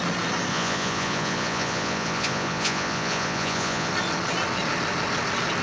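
Tractor engine running steadily, heard close up, with two short clicks about half a second apart around the middle.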